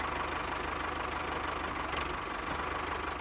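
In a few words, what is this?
engine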